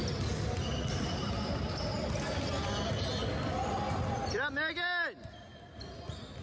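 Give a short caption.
A basketball being dribbled on a hardwood gym court, with voices of players and spectators echoing in the large hall.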